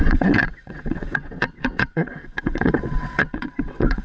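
Choppy shallow seawater lapping and splashing against a camera held at the water's surface, a string of irregular sharp slaps over a low rumble.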